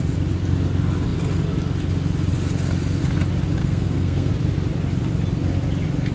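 Steady low mechanical hum and rumble, unchanging throughout.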